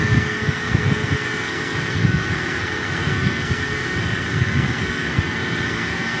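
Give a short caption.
Small multirotor drone's propellers running with a steady high whine that drifts slightly in pitch, over gusty low wind rumble.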